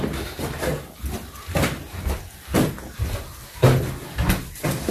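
Footsteps going down a staircase: a dull thump roughly once a second.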